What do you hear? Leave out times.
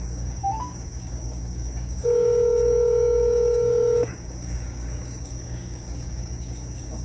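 Phone call ringback tone playing through a smartphone's loudspeaker.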